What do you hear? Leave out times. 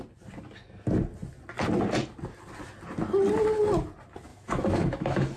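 Crinkling and rustling of plastic packaging, handled in several short bursts.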